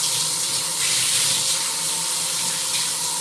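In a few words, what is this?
faucet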